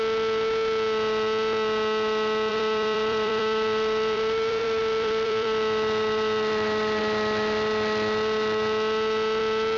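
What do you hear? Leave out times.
Small fuel-burning engine of a radio-controlled aerobatic model plane running at steady high revs, picked up by a camera on board the plane: a loud, even buzz whose pitch shifts only slightly as the plane flies.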